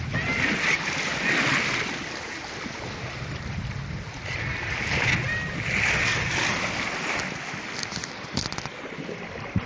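Water rushing and splashing along the hull of a small sailboat under sail, swelling in two surges as the boat rides the waves, over wind buffeting the microphone. A few sharp clicks come near the end.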